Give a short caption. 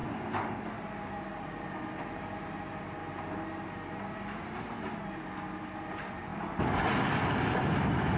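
Builtrite 88-TM truck-mounted hydraulic grapple loader working: a steady engine and hydraulic hum with several held tones.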